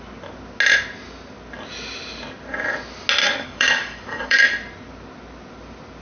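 Plastic squeeze bottle of oil being squeezed over the crankshaft pins and bearings. It gives four short, sharp sputters of oil and air from the nozzle, with a softer hiss between them.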